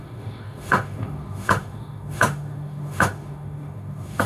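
A cleaver cutting down through a block of tempeh onto a thick round wooden chopping board: five sharp knocks, the first four about three-quarters of a second apart, the last softer after a longer pause.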